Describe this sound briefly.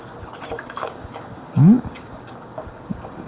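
Vegetable broth poured from a carton into a pot of gumbo: faint liquid splashing and gurgling.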